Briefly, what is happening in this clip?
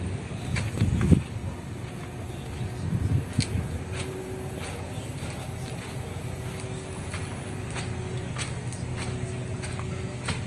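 Footsteps and camera handling noise of someone walking on open ground, over a steady low rumble, with scattered light clicks throughout.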